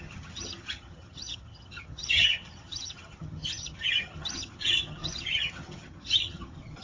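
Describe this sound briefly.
Budgerigars chirping in a nest box: many short, irregular chirps, repeated throughout.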